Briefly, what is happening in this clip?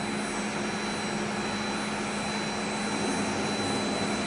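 High-speed router spindle on a CNC robot arm carving a polystyrene foam block, running with a steady high whine over a hiss.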